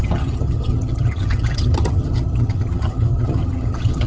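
A fork stirring penne through a thick cream sauce in a pan, making soft, wet, irregular clicks.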